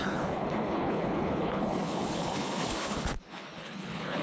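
Steady rush of running water from a nearby creek and rain falling through the forest. About three and a half seconds in, a sharp click, after which the sound drops out briefly and fades back in.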